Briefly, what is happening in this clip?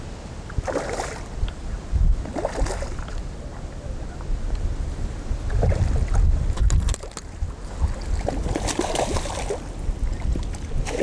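Strong wind buffeting the microphone in repeated gusts, over a steady low rumble, with water lapping.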